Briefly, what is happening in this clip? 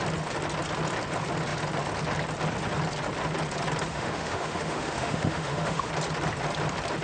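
Steady rain, with rainwater trickling and dripping down a metal rain chain as a dense patter of small drops. A faint steady low hum sits underneath.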